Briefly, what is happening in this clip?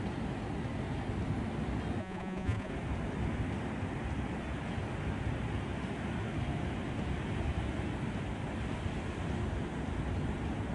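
Steady rush of ocean surf breaking and washing onto a beach, with wind.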